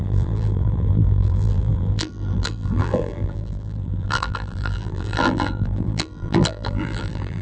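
Sharp metallic clicks with a brief ring, about five spread out irregularly, from a wrench on the U-joint bearing-cap bolts at the driveshaft yoke as they are torqued up.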